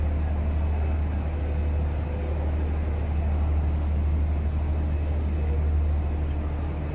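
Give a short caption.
A running ABC three-layer 1600 mm plastic film machine: a steady mechanical drone with a strong low hum under an even wash of factory noise.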